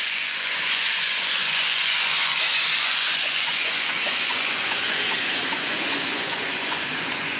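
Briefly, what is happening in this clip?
Ty3-2 steam locomotive gives a short whistle as it starts.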